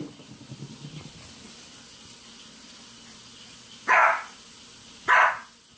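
Yorkshire terrier puppy barking twice, two short, sharp barks about a second apart.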